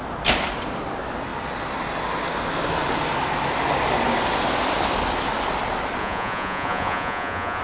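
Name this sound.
traffic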